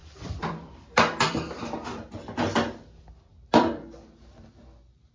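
A few sharp knocks and clatters of a hand tool against the bathtub, each with a short ring; the loudest come a little over half a second in and about three and a half seconds in.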